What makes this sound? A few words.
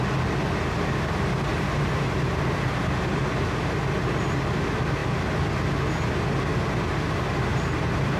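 machine hum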